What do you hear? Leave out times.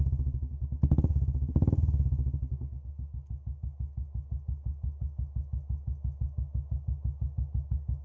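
Royal Enfield Bullet single-cylinder four-stroke engine running through an aftermarket silencer, with an even, steady thump at idle.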